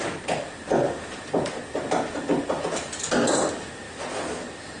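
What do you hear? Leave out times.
Hands working at the bed of a High-Z S-1000 CNC router: irregular clicks, knocks and scrapes of wood and metal as the freshly engraved wooden sign is freed from the machine table.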